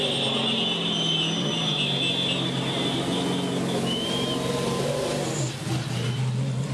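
NASCAR Truck Series race truck's V8 engine running loud and steady at low speed as it passes close by, a deep low drone.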